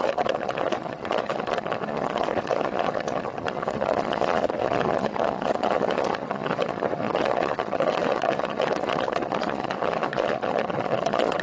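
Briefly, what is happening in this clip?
Steady riding noise from a bicycle rolling at low speed, wind and road rumble picked up by a camera mounted on the bike.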